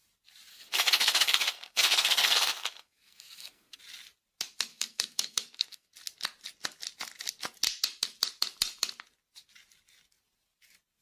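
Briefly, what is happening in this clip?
Foil wrapper of a Kinder Surprise chocolate egg being handled and peeled off by hand. It starts with a few loud crinkling bursts and runs of quick clicks.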